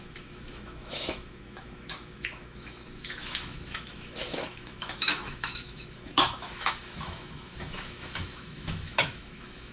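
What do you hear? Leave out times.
Tableware clinking during a meal.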